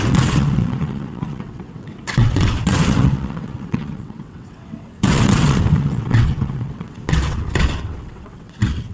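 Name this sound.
fireworks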